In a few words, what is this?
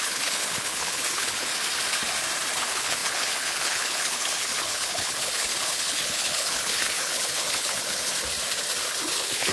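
waterfall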